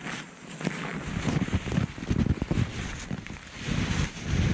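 Irregular rustling and low rumbling buffeting on the microphone, from wind and handling noise, as someone moves about in snowy brush.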